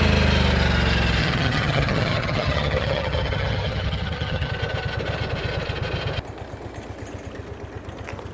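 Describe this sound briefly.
Lucas Mill swing-blade sawmill with its Kohler engine running under load as the blade cuts through a fir log.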